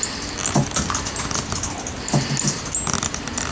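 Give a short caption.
Boston terrier sniffing in short, irregular bursts, with scattered light clicks.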